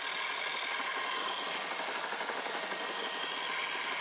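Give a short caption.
Electric drill spinning an abrasive sharpening attachment, grinding the bevels of an axe blade with a steady, unbroken grinding. The drill runs at low speed, so no sparks fly and the steel is not overheated.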